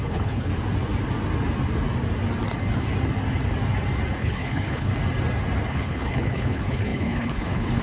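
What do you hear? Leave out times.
Steady low drone of city traffic, even throughout with no distinct events.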